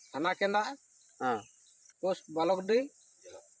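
Short phrases of a man's speech over a steady, high-pitched drone of insects.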